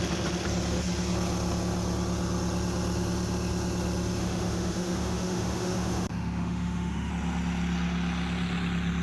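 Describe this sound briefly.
Gator-Tail GTR 37 XD surface-drive mud motor, an air-cooled V-twin, running steadily at high throttle on a top-speed run, its pitch holding even.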